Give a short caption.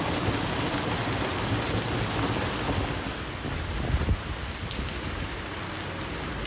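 Heavy rain pouring onto paving, with rainwater gushing and splashing from a downpipe outlet onto brick pavers.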